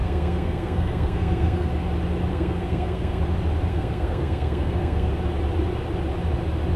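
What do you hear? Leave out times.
Meitetsu 5000 series electric train heard from inside the car, running at a steady speed: wheel and track rumble under a steady motor whine from its field-chopper-controlled traction motors.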